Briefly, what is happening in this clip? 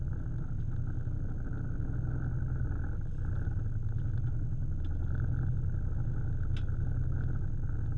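Boat's engine running steadily: a continuous low rumble with a steady higher hum above it.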